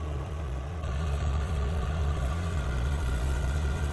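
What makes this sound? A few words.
diesel engine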